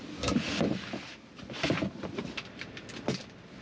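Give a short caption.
Camping gear being handled and set down on a hard tabletop in a small space: a string of irregular knocks and thunks from containers and bottles, and the snap of a plastic storage-box lid, with rustling between them.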